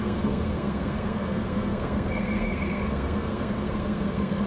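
Interior of a Meitetsu 3150 series electric train standing at a platform: steady hum and background noise of the car's onboard equipment, with a brief high tone about halfway through.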